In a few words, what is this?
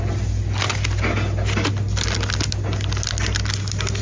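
plastic packaging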